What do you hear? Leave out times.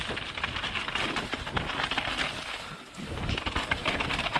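A mountain bike ridden fast down a rocky trail: tyres crunching over stones and the bike rattling, a continuous rough rush full of small knocks.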